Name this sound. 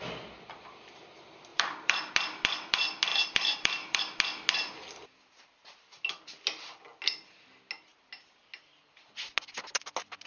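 hammer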